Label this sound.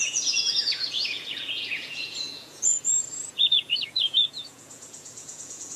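bird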